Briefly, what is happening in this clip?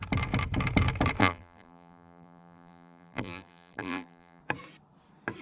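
Kitchen knife chopping garlic on a wooden chopping board.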